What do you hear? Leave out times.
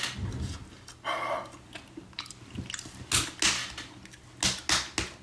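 A person chewing a chili-coated peanut from the Death Nut Challenge.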